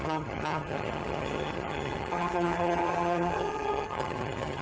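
Vehicle horns tooting: two short toots, then a longer blast with several pitches at once about two seconds in, over the steady running of tractor engines.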